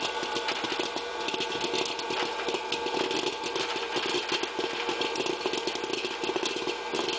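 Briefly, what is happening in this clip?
Hot-air popcorn popper running: a steady whir from its fan motor, over a dense stream of clicks as kernels pop and popped corn rattles around the chamber and out through the chute.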